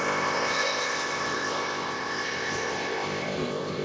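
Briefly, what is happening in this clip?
Semi-truck air horns blowing long, overlapping chords, with the horns changing as each truck drives by. Diesel truck engines run underneath.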